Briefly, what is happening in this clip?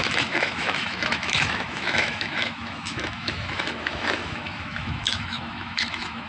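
Close-up crunching and chewing of chicharon (fried pork rind).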